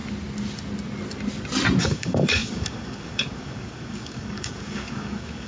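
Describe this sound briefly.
Small hand tools and phone parts being handled on a work surface: scattered light clicks and taps.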